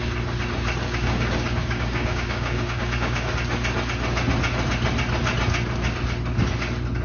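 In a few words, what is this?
paintbrush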